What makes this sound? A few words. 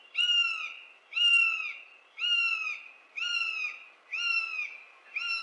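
hawk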